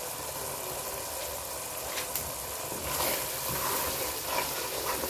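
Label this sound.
sizzling food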